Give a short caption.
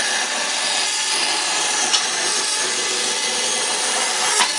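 Band saw running steadily and cutting a curve through a thick wooden board, the blade hissing through the wood over the steady whine of the machine.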